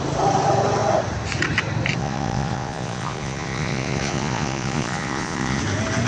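Street noise with a motor vehicle's engine running, strongest at the start and fading soon after, and voices in the background.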